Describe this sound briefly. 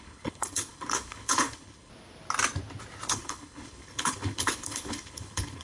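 Campingaz Bivouac gas stove being lit.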